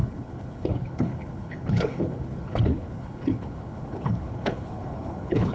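Scattered light knocks and thumps on a fishing boat's deck, about one a second, over a low steady rumble of wind and water.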